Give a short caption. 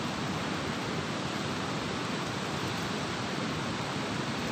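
Steady rushing of river water pouring through the open sluice gates of a barrage and churning downstream, an even noise with no breaks.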